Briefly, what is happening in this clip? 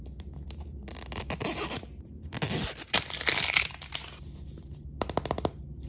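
Plastic wrapping torn and peeled off an L.O.L. Surprise ball in several crinkling bursts with short pauses between.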